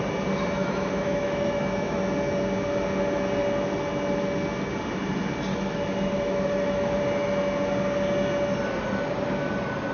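Overhead travelling crane's electric drive whining steadily over the noise of the hall, carrying a suspended EF65 electric locomotive body; the whine winds down and stops about nine and a half seconds in. A faint high pulsing tone follows, and a short loud burst of noise comes near the end.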